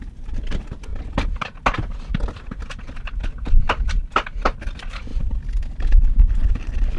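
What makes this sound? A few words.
knife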